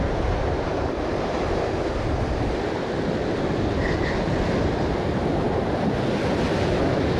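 Ocean surf washing and breaking over lava rocks, a steady rush of whitewater, with wind buffeting the microphone.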